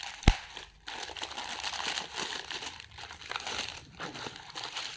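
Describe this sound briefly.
Packing wrap crinkling and tearing as a bundle of glass bangles is unwrapped by hand.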